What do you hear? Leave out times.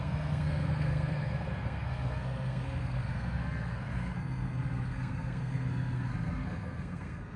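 Diesel tractor engines working hard under load while one tractor tows another out of deep mud on a tow strap.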